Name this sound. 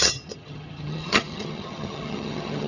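drill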